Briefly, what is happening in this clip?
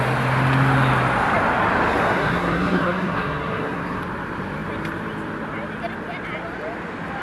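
Road traffic: cars passing along the road, their tyre noise swelling and fading.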